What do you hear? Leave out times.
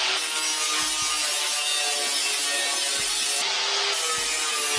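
Electric angle grinder sanding the freshly cut edge of a stainless steel sheet.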